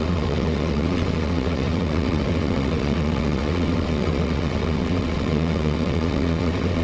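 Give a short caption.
Cummins ISC inline-six diesel engine of a 2002 Blue Bird CS transit bus idling steadily, heard from inside the bus as a constant low drone.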